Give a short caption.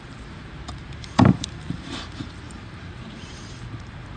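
Meat cleaver chopping through raw chicken onto a wooden chopping board.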